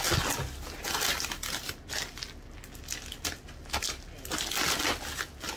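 Packaging crinkling and rustling in irregular bursts as packets are handled, loudest about a second in and again around four and a half seconds in.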